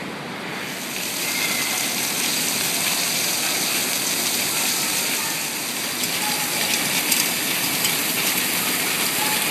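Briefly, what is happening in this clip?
Fountain jet splashing down into a shallow pool.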